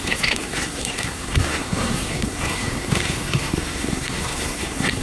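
A domestic cat purring faintly while being stroked, with soft rustles and small clicks of hand on fur.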